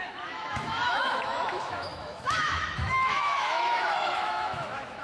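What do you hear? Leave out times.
Girls' voices shouting and calling over one another during volleyball rallies in a large sports hall.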